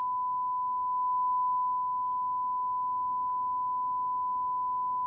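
Censor bleep: one steady, unbroken beep at a single pitch laid over a line of speech.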